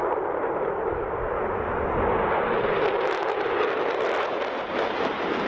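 Jet engines of a formation of F-16 fighter jets flying past: a steady, loud roar, broken by a brief cut to silence just after the start.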